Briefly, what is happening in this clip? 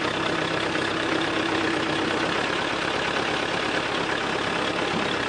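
Backhoe loader's engine idling steadily.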